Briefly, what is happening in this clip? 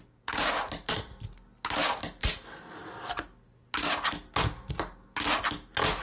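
A fingerboard rolling on a wooden desk on its Cartwheels wheels, with sharp clacks as the deck pops and lands tricks, in about five runs separated by short pauses.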